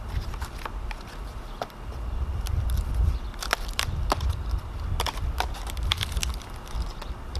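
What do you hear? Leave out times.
Bark being pried off a maple burl with a pointed hand tool.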